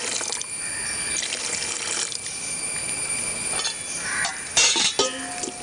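Water poured into a metal pot of chicken masala, then a perforated metal ladle stirring through the masala, with a few sharp clinks of the ladle against the pot about four and a half seconds in.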